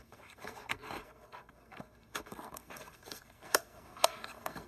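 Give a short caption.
Cardboard box and clear plastic blister packaging being handled and slid apart by hand: rustling, scraping and crinkling with many sharp clicks and taps.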